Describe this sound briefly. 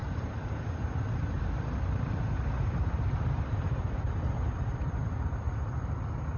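Road traffic noise: a steady low rumble.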